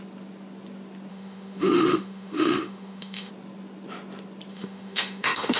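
A person burps twice in quick succession, about one and a half seconds in. Near the end comes a short flurry of sharp clicks and rattles, over a faint steady hum.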